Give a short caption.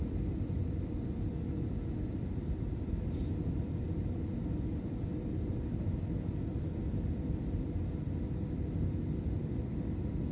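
Jet airliner on final approach, heard from inside the cabin beside the engine: a steady deep rumble of engine and airflow with a faint steady whine above it.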